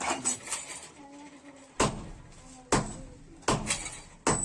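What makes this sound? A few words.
hammer on anvil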